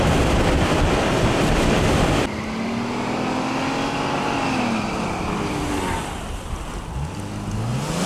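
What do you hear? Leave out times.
Strong blizzard wind blowing and buffeting the microphone.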